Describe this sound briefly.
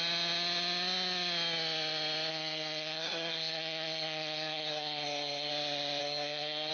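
Mastermind-ported Stihl MS441 C-M two-stroke chainsaw with a square-ground chain, held at high revs while cutting through a thick log.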